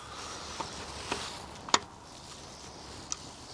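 Small metallic clicks and knocks as a replacement ignition distributor is seated and fastened in an old Moskvich engine, with a soft hiss of handling over the first two seconds. There are about four clicks, the loudest about two seconds in.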